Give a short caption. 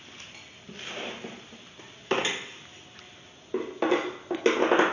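Clattering and knocking of a plastic dustpan and metal handle tubes being handled and fitted together.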